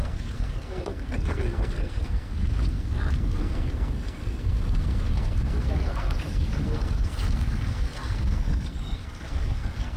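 Steady low rumble of wind buffeting the microphone, over the wash of waves on a rocky lakeshore.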